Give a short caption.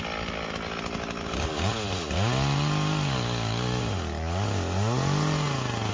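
Chainsaw cutting through logs.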